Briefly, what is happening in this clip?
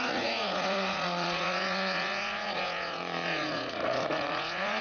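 Renault 5 rally car's engine revving hard through a slalom.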